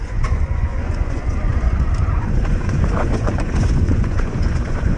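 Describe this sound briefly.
Wind buffeting a ride-mounted camera microphone over the rumble of an enduro mountain bike rolling down a rough trail, with frequent rattles and clicks from the bike.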